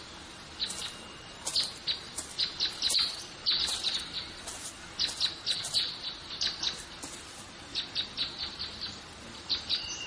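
Birds chirping: many short, quick high calls, with one held whistled note near the end.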